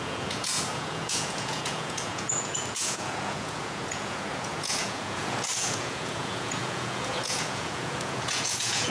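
Scattered faint clicks and light knocks of household items being handled and set down during kitchen tidying, about eight in all, the clearest about five and a half seconds in.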